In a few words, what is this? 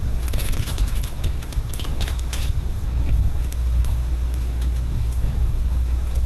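keyboard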